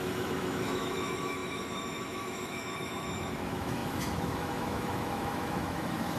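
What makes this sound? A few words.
grinding wheel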